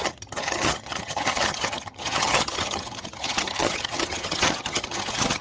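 Thin clear plastic bag crinkling and rustling in the hands as it is handled and opened to get at a bundle of embroidery floss, an irregular run of small crackles.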